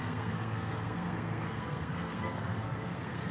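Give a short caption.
Distant outdoor night ambience of a carnival beside a parking lot: a steady low hum of ride machinery and traffic, with faint far-off voices.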